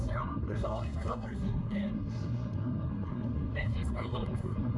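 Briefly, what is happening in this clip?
Steady low hum of a car with its engine running, heard from inside the cabin, with a few short bursts of voice over it.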